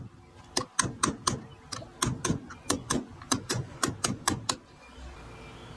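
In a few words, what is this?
pin punch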